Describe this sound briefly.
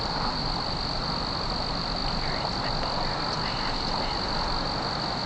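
Woodland ambience: a steady high-pitched insect-like trill over a rustling background.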